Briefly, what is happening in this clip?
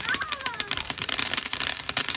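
Ground fountain firework spraying sparks.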